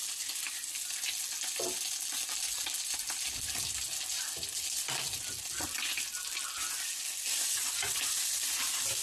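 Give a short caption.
Hot oil sizzling and crackling in a frying pan.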